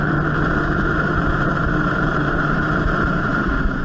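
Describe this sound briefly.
Personal watercraft engine running steadily under throttle, feeding water through a hose to a Fly Dive water-jet board.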